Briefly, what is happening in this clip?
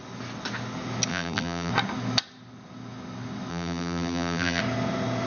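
Light metallic clicks and clinks as a steel hydraulic-motor flange and its small screws are handled and set onto the motor.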